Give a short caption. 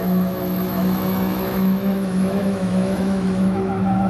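A vehicle engine running at high revs.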